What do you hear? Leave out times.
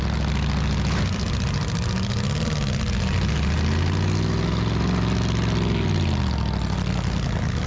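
Demolition derby car engines running loud.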